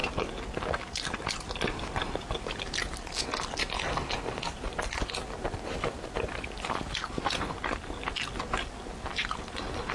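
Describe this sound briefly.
Close-miked biting and chewing of a crusty European-style bread loaf filled with taro paste and mochi, with dense, irregular crackling of the crust as it is torn and bitten.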